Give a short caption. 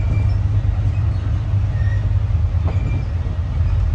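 Steady low rumble of a moving vehicle.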